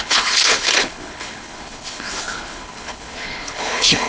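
Epson WorkForce WF-7520 inkjet printer starting a print, with a quick run of mechanical clicks and ticks in the first second, then running quietly.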